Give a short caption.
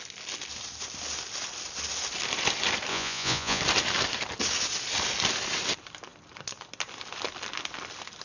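Thin plastic crinkling and rustling as a disposable plastic glove and a plastic bag are handled while dried figs are packed.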